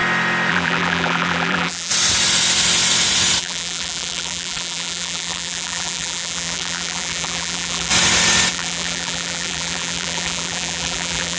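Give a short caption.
Air compressor running while compressed air blows out through a blow nozzle, a steady hiss over the compressor's mechanical hum.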